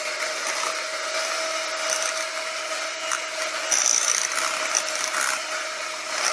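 Electric hand mixer running steadily, its beaters turning through thick cake batter as flour is mixed in, with a constant motor whine.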